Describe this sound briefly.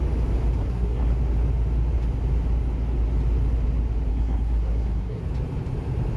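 Semi-truck driving on the highway, heard from inside the cab: a steady deep engine drone with tyre and road noise.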